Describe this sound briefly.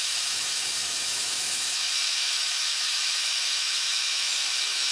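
End mill on a milling machine cutting the outside profile of an aluminum part dry, without coolant: a steady high-pitched hiss with faint steady tones underneath.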